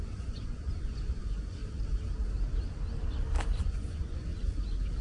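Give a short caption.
Outdoor ambience.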